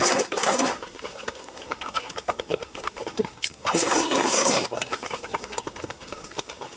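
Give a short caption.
Close-miked eating sounds: rapid wet chewing and lip smacking of seafood in spicy chili-oil broth, broken by a few longer, louder slurps.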